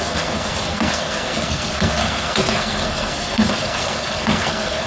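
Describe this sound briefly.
Potato cubes in gochujang sauce sizzling in a frying pan as a spoon stirs them, with about a dozen irregular clicks and knocks of the spoon against the pan.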